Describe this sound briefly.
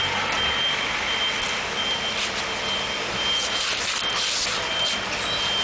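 A vehicle's reversing alarm beeping at a high pitch over steady engine and traffic noise.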